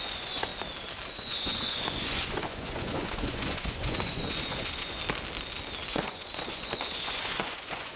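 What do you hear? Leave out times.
Many fireworks going off at once: a steady run of sharp bangs from firecrackers and rockets, with several whistling rockets whose whistles fall in pitch.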